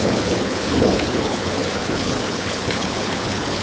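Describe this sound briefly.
Steady rain falling on leaves and the ground, an even hiss.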